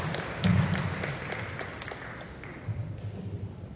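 Audience applauding, thinning out about two and a half seconds in, with a few low thuds mixed in.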